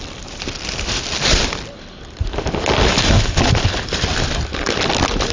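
A cardboard box and the tissue paper packed inside it being handled. A sharp knock comes about one and a half seconds in, then a run of irregular rustling, crinkling and tapping.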